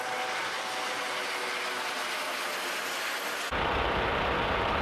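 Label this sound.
helicopter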